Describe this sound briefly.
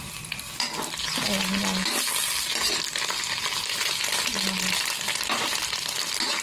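Egg sizzling as it fries in oil in a wok, with a spatula scraping against the pan and clicking on it a few times.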